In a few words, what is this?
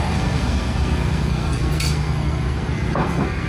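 spoon and pot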